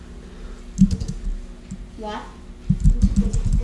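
Typing on a computer keyboard: a single sharp keystroke about half a second in, then a quick run of keystrokes near the end.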